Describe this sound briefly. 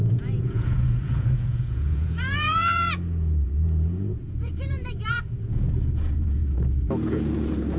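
Drift car's engine running at low revs, heard from inside the stripped cabin.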